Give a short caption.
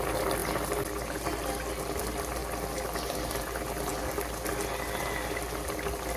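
Catfish curry in coconut milk boiling in a pot.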